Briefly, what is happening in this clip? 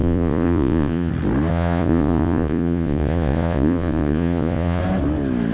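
2023 Husqvarna FC450 motocross bike's 450 cc single-cylinder four-stroke engine under hard riding. The engine pitch rises and falls over and over as the rider works the throttle and gears around the track.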